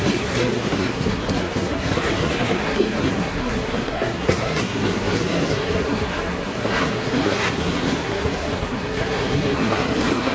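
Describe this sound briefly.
Freight train cars rolling past at steady speed, their steel wheels clacking over the rail joints.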